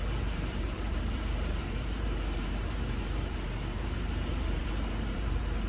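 Truck engine idling: a steady low drone with an even hum underneath, unchanging throughout.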